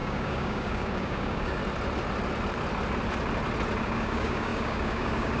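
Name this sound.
truck engine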